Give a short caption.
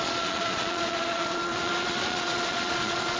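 Hymax 2700kv brushless inrunner motor spinning a 6x4 APC propeller in flight, a steady high whine with wind rush over the airframe.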